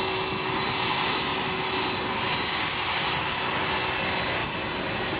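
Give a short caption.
Engines of a Boeing 757-200 jet airliner running during its take-off run and climb-out: a steady rushing noise with a thin high whine held throughout.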